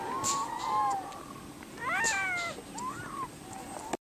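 Harp seal pup in its white coat calling: one long wavering cry, a second that rises and falls about two seconds in, and a short cry near the end.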